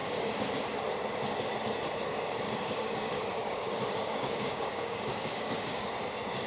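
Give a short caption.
An Indian Railways electric locomotive and its long rake of blue passenger coaches run through at speed.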